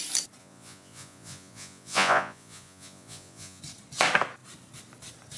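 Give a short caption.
A kitchen knife slicing fresh abalone, tapping sharply and quickly on a cutting board.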